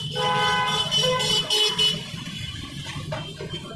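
Vehicle horns honking in street traffic: overlapping steady horn tones sounding for about two seconds near the start, over the low running hum of scooter, motorbike and car engines.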